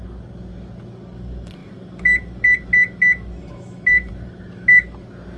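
Whirlpool electric range control panel beeping as the timer button is pressed: six short, identical beeps, four in quick succession about a third of a second apart, then two more spaced about a second apart, each one confirming a press while the oven timer is set.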